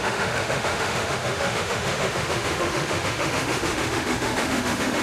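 Steam locomotive running along the track: a steady, dense mechanical noise that cuts off suddenly near the end.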